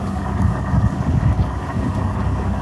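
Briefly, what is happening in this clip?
A boat's engine idling with a steady low hum, with wind buffeting the microphone.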